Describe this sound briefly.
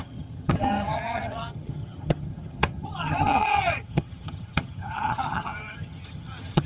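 Several sharp thuds of a football being kicked and caught during goalkeeper drills, with loud drawn-out shouts between them.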